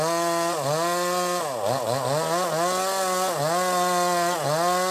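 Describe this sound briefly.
Two-stroke gasoline chainsaw ripping lengthwise along the grain of a rambutan log.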